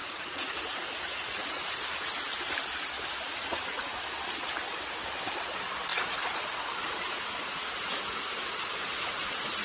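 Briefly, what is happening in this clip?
Shallow creek water running and trickling over rocks, with a few sharp clicks.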